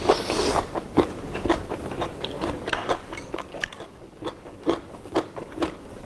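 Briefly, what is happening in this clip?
Close-miked chewing and mouth sounds of people eating pumpkin-leaf wraps with rice and grilled fish.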